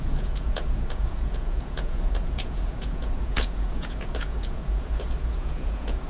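A two-week-old kitten suckling milk from a feeding bottle's nipple, making small irregular clicks and smacks, one sharper click about halfway through. A high trill starts and stops in the background.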